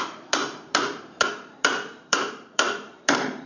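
Hammer blows on the end of a metal pipe, pressing a new shaft into a wall fan's rotor. The blows come at a steady pace of about two a second, nine in all, and each rings briefly with a metallic tone.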